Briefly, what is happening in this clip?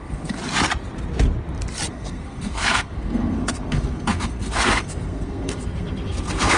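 Steel mason's trowel scraping and spreading mortar on concrete blocks.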